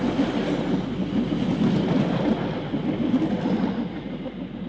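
Freight train rolling along the track: a dense low rumble and rattle of wheels and wagons on the rails, fading off about four seconds in.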